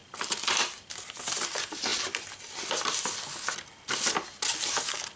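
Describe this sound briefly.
Paper rustling and crinkling as the pages, tags and tucked paper pieces of a thick handmade junk journal are handled and turned. It comes in stretches with brief pauses between them.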